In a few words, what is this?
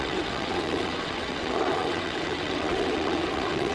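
vehicle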